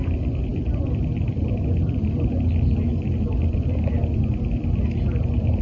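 Steady low background rumble with a faint steady hum, with no distinct events.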